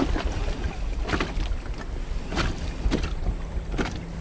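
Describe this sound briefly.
Small waves slapping against the hull of a small fishing boat.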